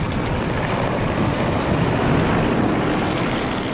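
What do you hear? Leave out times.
A rushing noise, like wind or a distant rumble, swells to a peak and slowly fades.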